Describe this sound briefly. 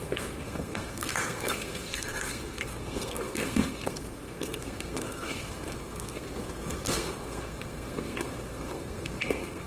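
A person chewing and biting through a meal of pizza and chicken wings, a steady run of short mouth clicks and bites.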